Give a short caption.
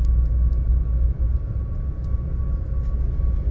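Passenger train car running along the rails at speed, heard from inside: a steady low rumble with a faint steady high hum and scattered light clicks.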